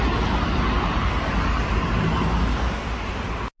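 Steady road traffic noise, mostly a low rumble of passing vehicles, that breaks off abruptly near the end.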